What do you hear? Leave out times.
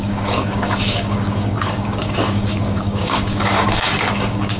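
Close-miked eating with the hands: irregular crunches and chewing of rice, curry and crisp sides, with fingers working food on the plates.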